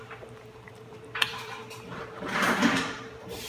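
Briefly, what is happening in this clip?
Kitchen tap turned on briefly: a short splash.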